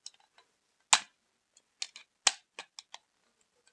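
Hard plastic of a PS2 controller clicking and cracking as it is pried apart to free its second joystick: a series of sharp snaps, the loudest about a second in and again halfway through.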